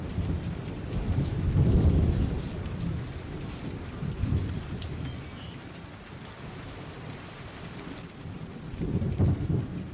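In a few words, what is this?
thunderstorm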